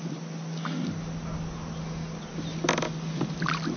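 Handling sounds as a lure is worked loose from a landing net holding a caught brown trout: a few short clicks and rustles, the sharpest about two and a half seconds in, over a steady low hum.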